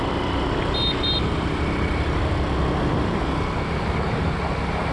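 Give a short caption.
Motorbike ride through city traffic.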